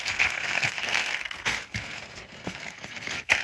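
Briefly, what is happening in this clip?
Plastic wrappers crinkling and rustling, with the fabric of a bag shuffling, as plastic-wrapped supplies are handled and packed into the bag; the rustling comes and goes irregularly.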